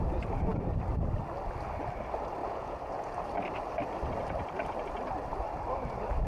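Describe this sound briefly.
Wind buffeting the microphone aboard a sailboat under way, in gusts over a steady rush of wind and water.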